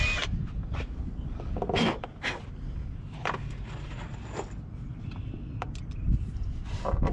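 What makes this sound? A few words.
cordless drill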